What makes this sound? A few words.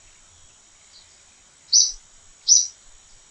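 bird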